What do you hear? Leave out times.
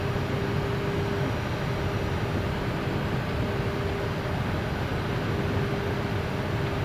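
Steady cockpit noise of an Airbus A319 on final approach in landing configuration: rushing airflow over the airframe and engines at approach power, with no change in level.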